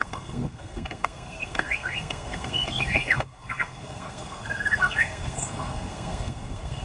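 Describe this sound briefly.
White-rumped shama singing.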